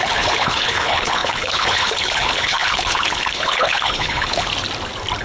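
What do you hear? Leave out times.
Shallow sea water washing over pebbles and low rocks at the shoreline, trickling and clicking among the stones.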